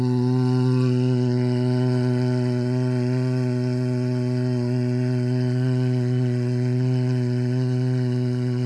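A man's voice toning one long, steady low note, its vowel colour shifting slightly. It is sung as a healing tone sent to a sick man.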